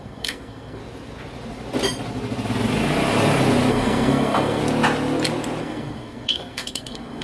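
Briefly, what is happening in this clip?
Scattered sharp metal clicks and taps as a long steel screwdriver pries at a small motor's housing.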